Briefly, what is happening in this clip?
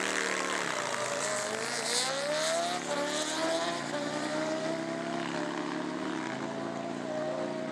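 Drag-racing motorcycles accelerating hard down the strip, the engine pitch climbing and dropping sharply at each of about three upshifts.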